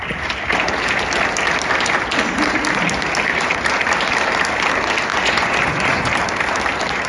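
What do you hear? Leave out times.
A short hush.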